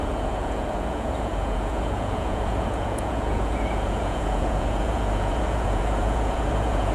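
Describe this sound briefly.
Class 43 HST power car's diesel engine running, a steady low drone that grows gradually louder.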